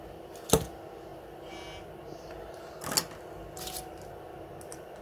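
Small handling clicks of a precision screwdriver and tiny parts on an opened smartphone: one sharp click about a second in, then a shorter clatter around three seconds and a fainter one just after, over a steady background hum.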